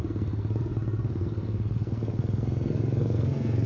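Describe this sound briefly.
The Apollo X16 125cc four-stroke single-cylinder pit dirt bike engine running steadily as the bike is ridden.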